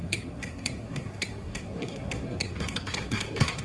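Light, sharp percussion taps keep a steady beat of about three to four strokes a second, with more taps crowding in over the last second. Voices talk quietly underneath.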